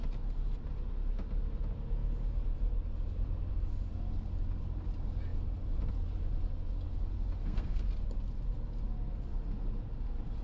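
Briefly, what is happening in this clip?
Motorhome on the move: a steady low engine and road rumble, with a few light clicks and rattles now and then.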